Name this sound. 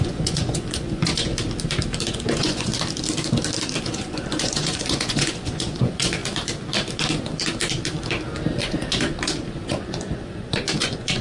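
paint drips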